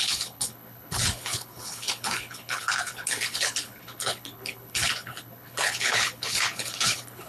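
Paper envelope and packaging rustling and crinkling in short, irregular bursts as an item is slipped into the envelope, over a faint steady low hum.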